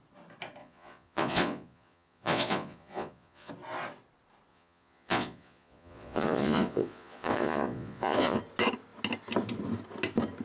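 Vintage hand ratchets being handled on a wooden workbench: short rubbing and knocking noises, then from about halfway a louder stretch of metal-on-wood rubbing with a few sharp clicks.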